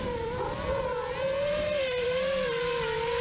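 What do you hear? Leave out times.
FPV quadcopter's motors and propellers whining in flight, the pitch wavering up and down with the throttle, heard from the camera on board.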